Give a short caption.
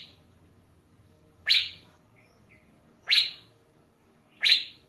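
Asian fairy-bluebird calling.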